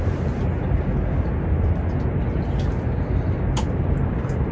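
Wind buffeting the microphone in a steady, uneven low rumble, with one brief click near the end.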